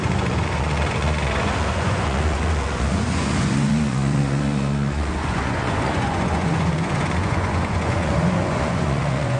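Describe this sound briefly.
Ferrari and Lamborghini supercar engines revving as the cars drive slowly past one after another, the engine note rising and falling with throttle blips, with people talking in the background.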